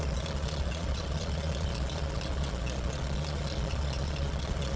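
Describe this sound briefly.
Farmall A's four-cylinder gasoline engine running on its rebuilt Zenith carburetor.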